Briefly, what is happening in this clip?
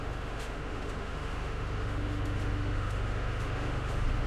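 City street traffic.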